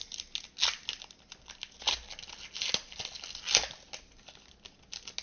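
Hands tearing open and crinkling the foil wrapper of a Pokémon trading card booster pack: a string of irregular sharp crackles, the loudest about three and a half seconds in.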